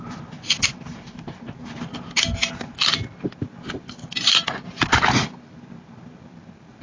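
Hanrro SN-28B ratcheting crimping tool being squeezed to crimp a Dupont terminal onto a wire and then opened, giving a handful of sharp metallic clicks in short groups. The loudest come about two and a half and four and a half seconds in.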